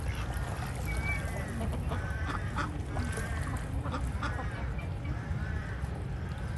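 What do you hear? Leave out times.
Waterfowl calling.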